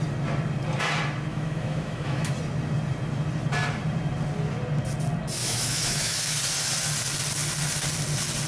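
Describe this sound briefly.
A few light clicks of a metal spatula on a steel teppanyaki griddle.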